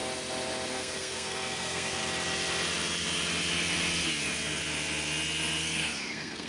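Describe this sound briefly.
Several two-stroke engines running at once: chainsaws, a backpack leaf blower and a string trimmer.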